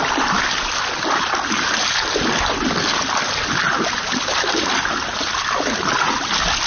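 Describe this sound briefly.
Pool water splashing and sloshing as arms sweep back and forth through it, a run of repeated, uneven swishes.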